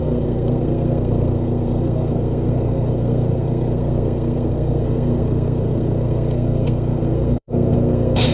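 Semi truck's diesel engine idling steadily, heard from inside the cab as an even low rumble. The sound drops out for an instant about seven and a half seconds in, at an edit.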